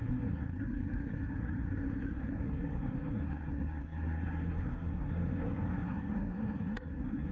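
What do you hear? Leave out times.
Suzuki Inazuma GW250's parallel-twin engine running under way, its pitch rising slowly several times as it accelerates.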